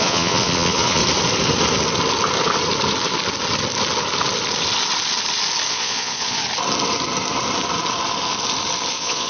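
Steak and garlic cloves sizzling in oil in a frying pan over a camping gas stove, a steady loud hiss that shifts slightly about six and a half seconds in.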